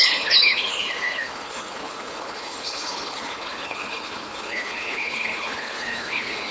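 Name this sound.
birds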